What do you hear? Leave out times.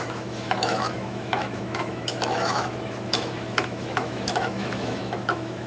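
Long metal spoon stirring corn kernels in boiling water in a metal saucepan, clinking and scraping irregularly against the pot, over a steady low hum.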